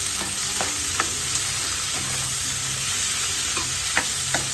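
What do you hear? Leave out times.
Sliced onions sizzling in hot oil in a pot as they are sautéed, with a metal spoon stirring and scraping them and giving scattered light clicks against the pot.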